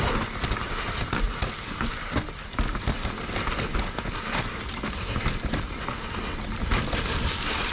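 Mountain bike rolling fast down a rough dirt trail: tyres crunching over dirt and rocks, with frequent sharp knocks and rattles from the bike.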